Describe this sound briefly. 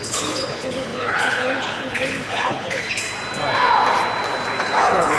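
Indistinct voices echoing in a large sports hall, with repeated sharp metallic clicks and short rings, typical of fencing foil blades striking during a bout.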